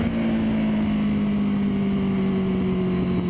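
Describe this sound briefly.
2002 Yamaha R6 inline-four through an HR1 Riot slip-on exhaust, heard from on the bike while riding. The engine holds steady.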